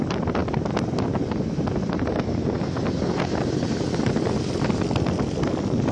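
Wind buffeting the microphone of a phone carried on a moving motorbike: a loud, steady low rumble with frequent crackles, covering the engine and traffic.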